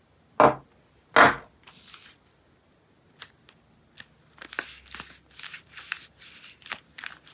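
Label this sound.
paper wrapper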